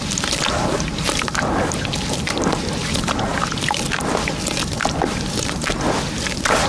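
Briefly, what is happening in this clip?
Hands squeezing and kneading a wet sand-cement and dirt slurry in a bowl: irregular squelches with many small sharp wet pops and clicks.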